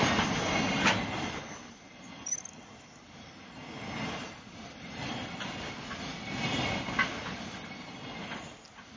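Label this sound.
freight train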